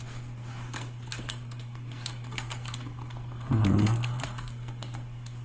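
Computer keyboard typing: a run of quick, faint key clicks over a steady low hum, with a brief low murmur of voice about four seconds in.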